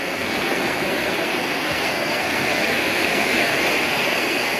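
Steady rushing water, an even wash of noise that swells slightly partway through, with no separate splashes or breaks.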